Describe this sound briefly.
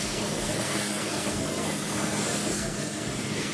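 Self-serve car wash high-pressure wand spraying water onto a car.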